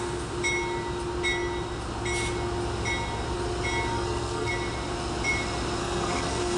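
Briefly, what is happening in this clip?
Metro-North GE Genesis P32AC-DM locomotive standing with a steady hum.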